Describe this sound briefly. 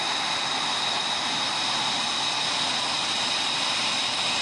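Lockheed Martin F-22 Raptor's Pratt & Whitney F119 turbofan jet engines running on the flight line.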